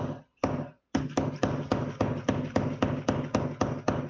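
Knocking on a hard surface: two knocks, a short pause, then rapid, even knocks at about five a second.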